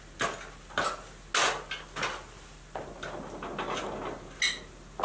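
Boots knocking and clanking on a steel trestle scaffold and its wooden plank as a man climbs onto it and steps about to test that it holds: a string of separate knocks, the loudest about one and a half seconds in, and a short ringing metal clink near the end.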